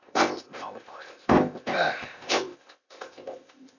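Two sharp thumps about a second apart as one of the men gets up from the wooden table and goes out through the room's door, with the men's voices in between.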